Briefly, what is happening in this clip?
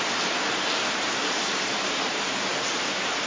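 Steady rain falling: an even hiss with occasional sharper drop ticks.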